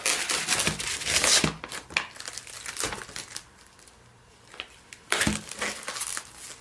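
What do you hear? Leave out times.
Clear plastic film crinkling as it is peeled back by hand off a sealed plastic meat tray. It comes in two spells.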